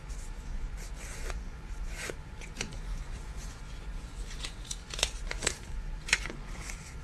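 A stack of football trading cards being handled and squared up in the hands: soft sliding rustles and a scatter of light card clicks, with a few sharper clicks after about five seconds.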